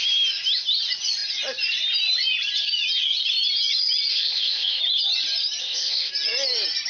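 Many caged oriental magpie-robins (kacer) singing at once in a songbird contest. It is a dense, unbroken mix of rapid shrill whistles, chirps and trills with no pauses.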